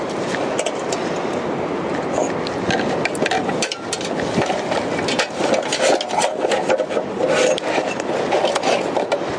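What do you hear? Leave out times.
Clicks, knocks and scrapes of the line spool being handled and lifted off an aluminium beach longline winch, over a steady rushing background of surf and wind.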